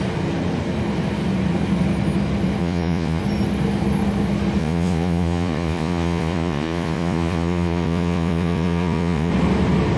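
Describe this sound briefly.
Interior sound of a 2011 NABI 416.15 transit bus under way: the Cummins ISL9 diesel engine and road noise make a steady drone, its engine note rising and falling gently as the bus changes speed.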